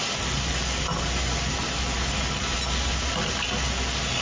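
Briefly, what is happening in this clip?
Oil sizzling steadily as battered strips of vegan ham deep-fry in a pan, with a handful of sharp clicks and knocks.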